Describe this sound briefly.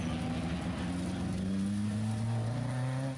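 Rally car engines revving hard and easing off in turn, their pitch rising and falling repeatedly, over a steady rushing noise of tyres and loose surface.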